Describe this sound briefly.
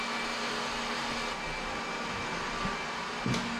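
ILIFE robot vacuum running with a steady whir and a faint motor hum.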